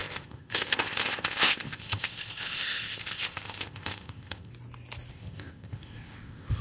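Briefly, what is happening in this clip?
Wrapper of a baseball card pack being torn open and crinkled in the hands.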